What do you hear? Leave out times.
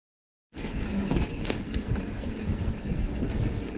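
A mountain bike being ridden on a dirt singletrack trail: wind buffeting the microphone over the rumble of the tyres, with occasional sharp knocks and rattles over bumps.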